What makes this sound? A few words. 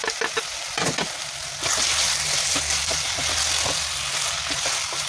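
frying food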